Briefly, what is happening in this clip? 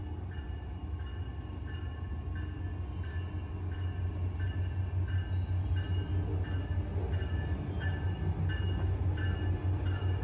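Train rolling along the rails.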